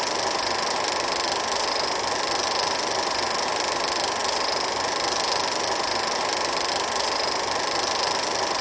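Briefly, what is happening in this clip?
16mm film projector running, a steady mechanical whirring noise with no change throughout.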